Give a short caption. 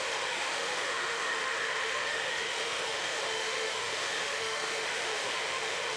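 O-gauge three-rail model trains running on the layout: a steady whir and rattle of the electric locomotive motors and the metal wheels rolling over the track joints.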